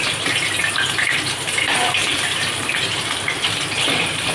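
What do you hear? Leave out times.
Batter-coated chicken leg pieces deep-frying in a steel pot of hot oil on a medium flame: a steady bubbling sizzle with scattered crackles.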